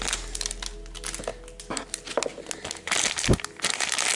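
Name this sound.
plastic packet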